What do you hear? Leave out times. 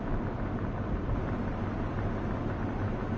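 Steady noise of an electric fan running.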